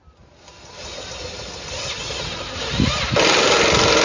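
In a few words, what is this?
machine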